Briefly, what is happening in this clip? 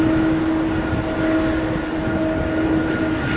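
United Airlines Boeing 777-200's Pratt & Whitney PW4000 jet engines running as the airliner rolls along the runway.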